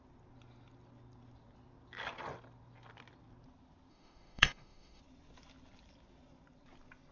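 Plastic seasoning shaker bottle: its lid snaps open with one sharp click, then dry rub is shaken out in quick rattling shakes. A short wet squish of raw turkey skin being handled comes first.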